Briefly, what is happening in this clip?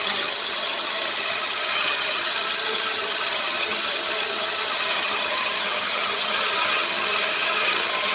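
Homemade bandsaw mill.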